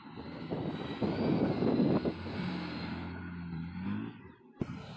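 Honda Gold Wing motorcycle engine running at low, steady parade speed, with a swell of rushing noise about a second in. The engine pitch rises slightly near the end, followed by a short dip and a sharp click.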